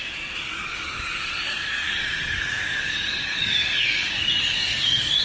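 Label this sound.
bird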